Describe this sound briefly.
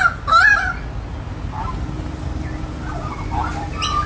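Australian magpie carolling.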